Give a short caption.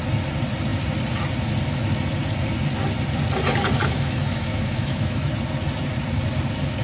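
New York strip steaks searing in hot fat with garlic cloves in a stainless steel frying pan: a steady sizzle, with a few short clicks now and then.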